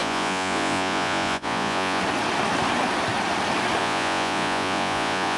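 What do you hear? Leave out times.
Rushing of a fast-flowing river, a steady noisy hiss.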